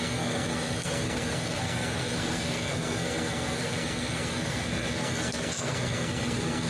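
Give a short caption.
Steady background hum, like a fan, with a few sharp light metallic clicks of a hand tool against the embroidery machine's back shaft and bearing housing as the bearing is worked on.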